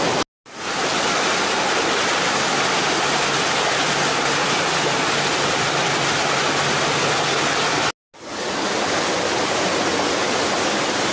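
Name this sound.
stream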